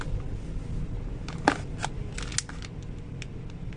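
Scattered light clicks and crinkles of clear plastic takeaway food containers being touched and handled on a shelf, over a low steady background hum.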